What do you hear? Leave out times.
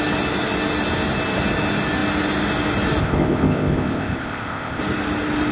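Airbus A318 jet engines running at idle: a steady rush with a high whine and a low hum.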